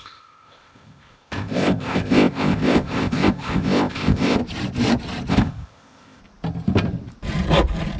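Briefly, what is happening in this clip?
Handsaw cutting through a 2x4 stud in runs of quick back-and-forth strokes.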